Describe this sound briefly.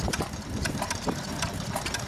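Vintage stationary engines running, with a dense run of sharp ticks.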